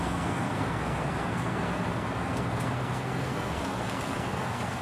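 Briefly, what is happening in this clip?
Amtrak Pacific Surfliner train departing, hauled by an F59PHI diesel locomotive: a steady loud rumble of the engine and bilevel cars rolling over the rails, fading gradually as the train pulls away.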